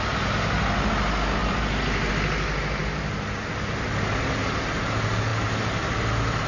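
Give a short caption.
Engines of several vintage farm tractors running at low speed as they drive slowly past in a line.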